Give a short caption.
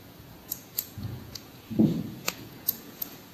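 Small sharp plastic clicks and dull knocks from handling a USB-charger hidden camera as a microSD memory card is pushed into its slot.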